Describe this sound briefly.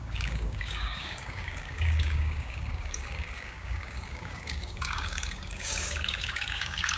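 Water splashing and trickling in a paddling pool, stirred by small toy boats moving on it, in irregular small splashes and drips.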